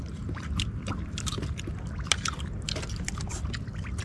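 Water lapping and splashing lightly against a small boat's hull at sea: irregular small splashes and ticks over a steady low rumble.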